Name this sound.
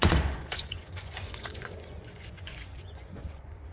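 keys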